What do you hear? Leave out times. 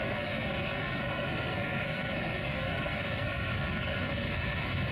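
Distant freight train hauled by an electric locomotive rolling along the line.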